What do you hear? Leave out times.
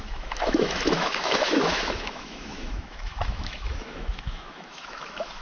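Water splashing and sloshing as a hooked silver (coho) salmon thrashes at the surface close to the bank.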